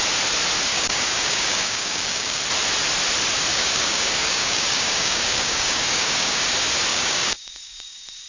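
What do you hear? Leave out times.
Loud steady static hiss from a software-defined radio demodulating wideband FM, with no broadcast audio coming through.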